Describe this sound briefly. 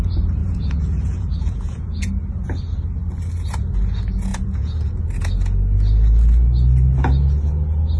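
Scissors snipping through a three-ply disposable face mask: a run of irregular, sharp little clicks as the blades close, over a steady low rumble.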